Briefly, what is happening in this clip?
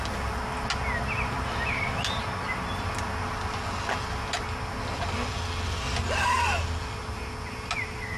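Powered wheelchair's electric drive motors running steadily as it rolls along.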